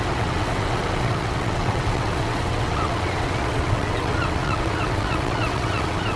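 A boat's engine running steadily, a low even hum, under the rush of wind and water along the hull as the boat cruises. A few faint, short, high chirps come through now and then.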